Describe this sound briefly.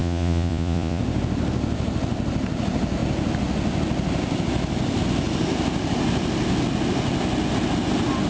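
Ocean surf rushing steadily onto the beach, with a heavy low rumble underneath.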